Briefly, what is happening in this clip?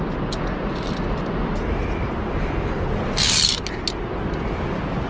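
Climbing gear and clothing scraping during a via ferrata climb: about seven short, loud rasps as the climber moves along the steel cable, over a steady rushing noise.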